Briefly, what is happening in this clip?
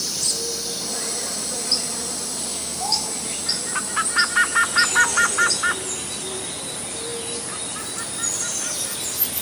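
Several birds calling outdoors.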